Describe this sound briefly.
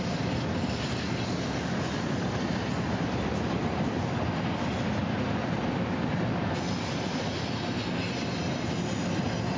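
Double-stack container well cars of a freight train rolling steadily past, a continuous noise of steel wheels on rail.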